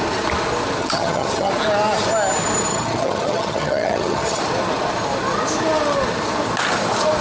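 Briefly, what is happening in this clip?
Voices of players and spectators calling across an open softball field, broken by a few sharp knocks.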